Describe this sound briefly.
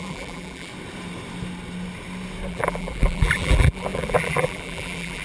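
Personal watercraft (jet ski) engine running steadily with water rushing past.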